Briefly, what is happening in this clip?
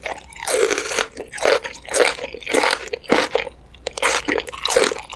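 Close-miked chewing of a mouthful of black bean noodles and green onion kimchi: wet, crunchy mouth sounds with quick clicks.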